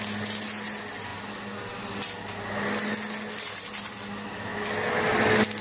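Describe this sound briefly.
Eureka PowerSpeed upright vacuum running on carpet.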